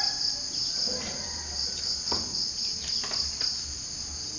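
Steady high-pitched insect chorus with a fast, regular pulse in one layer, faint beneath a few small clicks.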